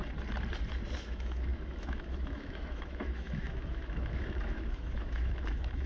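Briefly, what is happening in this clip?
Mountain bike ridden fast along a dirt singletrack: a continuous rumble of wind and tyres on the bike-mounted microphone, with frequent small clicks and rattles from the bike over bumps.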